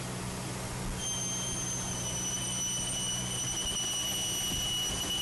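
2001 Jeep Cherokee engine running with a steady hum; about a second in, a loud, high, tea-kettle-like whistle starts and holds, sagging slightly in pitch. The owner places it on the right side of the engine; cleaning the idle air control valve has not cured it.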